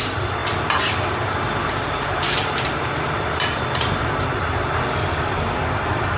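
A steady low hum of kitchen room noise, with a few short crinkles and clicks from aluminium foil and a spoon as a milkfish is stuffed by hand.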